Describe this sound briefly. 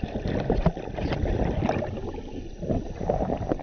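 Scuba diver breathing through a regulator underwater.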